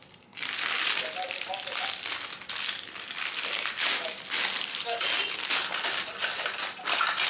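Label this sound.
plastic bag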